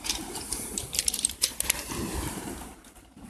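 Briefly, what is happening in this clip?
Footsteps crunching and rattling over loose beach pebbles, an irregular run of short clicks with two brief pauses along the way.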